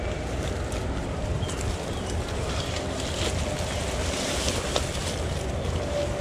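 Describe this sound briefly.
Creek-side outdoor ambience.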